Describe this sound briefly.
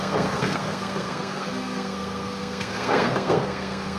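Volvo 210 crawler excavator's diesel engine running steadily under load. A handful of sharp knocks and clatters of rock and earth sound over it as the bucket digs and drops its load.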